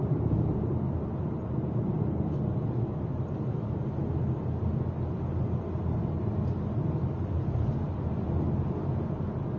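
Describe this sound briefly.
Steady road and engine noise of a car driving at cruising speed on an asphalt highway, heard inside the cabin through a dash cam's microphone.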